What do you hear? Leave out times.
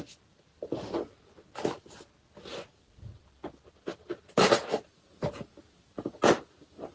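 Paper wrapping being unwrapped by hand from a mug, rustling and crinkling in irregular bursts.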